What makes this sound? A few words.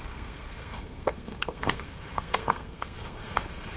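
handling clicks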